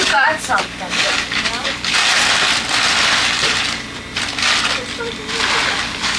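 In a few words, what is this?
paper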